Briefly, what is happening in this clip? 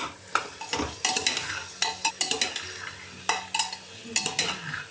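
A steel ladle scoops basmati rice into an aluminium pressure cooker and stirs it into frying masala, with a soft sizzle.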